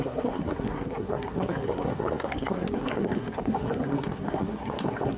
Boiling Soup
A delicious red Thai noodle soup with veggies and tofu
soup, bubbles, cooking, kitchen, hot, boiling, pot